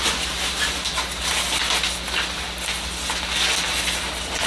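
A softbox's fabric diffuser cover being handled and pressed onto its Velcro strips, giving irregular rustling and crackling with a few louder scrapes. A low steady hum runs underneath.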